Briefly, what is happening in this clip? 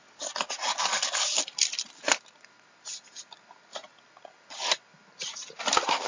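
Cardboard hobby box of Panini Certified hockey cards being handled and its foil card packs pulled out and stacked, crinkling and rustling in irregular bursts with short pauses between them.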